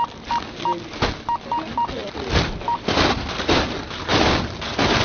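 Supermarket checkout barcode scanner beeping, about eight short beeps at an uneven pace as crisp bags are scanned. About two and a half seconds in, crinkling thuds of plastic crisp bags being thrown one after another into a car boot.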